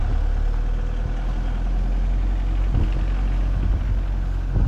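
A freight vehicle's engine running steadily at low speed, heard from inside the cab, with a couple of brief low thumps as it rolls over the rough dirt road.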